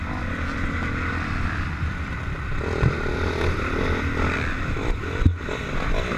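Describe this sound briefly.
Dirt bike engine revving up and down through the gears while riding a motocross track, heard close from the rider's helmet.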